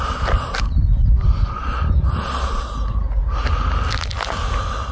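Wind rumbling on the microphone, with faint scuffs and rustles from walking.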